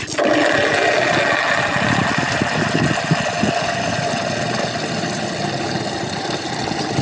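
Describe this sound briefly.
Water from an outdoor tap running at full flow, a steady splashing rush.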